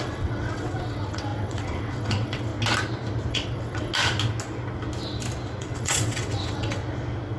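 Plastic ice cube tray being twisted and handled to free an ice cube: a few sharp clicks and cracks, the loudest about three and a half seconds in, over a steady low hum.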